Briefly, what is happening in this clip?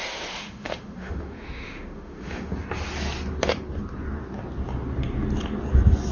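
Piko model train coaches rolling along the track with a low rumble and a few sharp clicks as the wheels cross the rail joints.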